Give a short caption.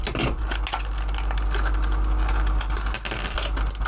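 Hands unboxing a fashion doll: cardboard and plastic packaging rustling, with many small clicks and clinks as the small plastic accessories are handled and snipped free with scissors.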